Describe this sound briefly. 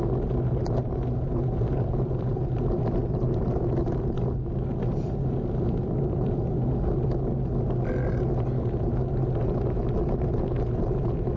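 Gravel bike rolling fast along a gravel road: a loud, steady rumble of the tyres on loose gravel, with scattered small clicks of stones.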